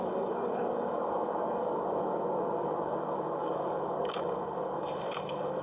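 Steady hum and hiss of background noise, with a few short sharp clicks in the last two seconds.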